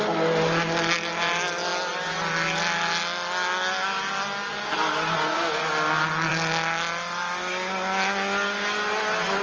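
Several race car engines at hard throttle, their pitch climbing and then dropping again and again through gear changes as the cars accelerate along the straight.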